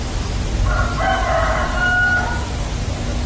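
A single faint animal call starting about a second in and lasting about two seconds, over near-silent room tone.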